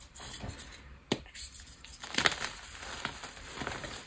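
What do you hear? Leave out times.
Blocks of reformed gym chalk squeezed and crumbled between the fingers: soft, grainy crunching and crackling, broken by several sharper snaps as pieces give way.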